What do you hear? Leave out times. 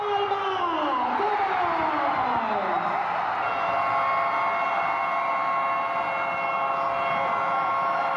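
A packed gymnasium crowd shouting and cheering at a tense basketball game finish, with long falling cries.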